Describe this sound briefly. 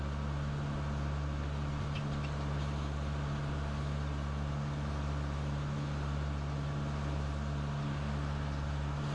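A fishing boat's diesel engine running steadily.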